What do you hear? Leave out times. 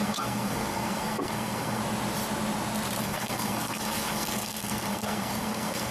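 Hands handling a plastic LED camping lantern.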